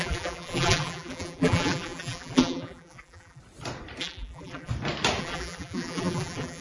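Footsteps on a bare parquet wood floor, a step a little more often than once a second, then a short pause near the middle before the steps go on.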